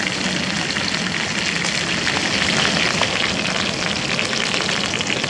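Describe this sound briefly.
Food frying in oil in a pan over a campfire.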